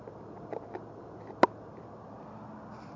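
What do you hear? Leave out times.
Handling noise from the angler moving about with his gear on the rock: a dozen or so sharp clicks and taps at uneven intervals.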